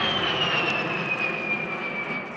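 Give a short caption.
A-10 Thunderbolt II's twin TF34 turbofan engines flying past.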